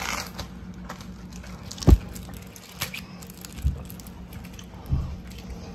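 Light crinkling and rustling with a few soft knocks, the sharpest about two seconds in.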